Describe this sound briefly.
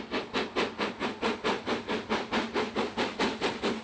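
GWR Castle-class four-cylinder 4-6-0 steam locomotive working hard with a train.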